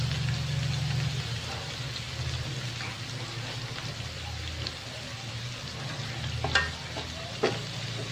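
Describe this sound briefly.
Shredded kohlrabi and pork sizzling steadily as they are stir-fried in a nonstick wok. Wooden chopsticks toss the strips, with occasional sharp clicks against the pan.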